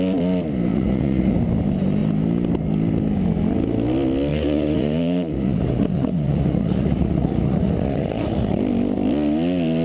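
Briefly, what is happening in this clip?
2008 Honda CRF250R's single-cylinder four-stroke engine under hard riding, its pitch climbing and dropping again and again as the throttle is opened and shut between corners, heard close up from a helmet-mounted camera.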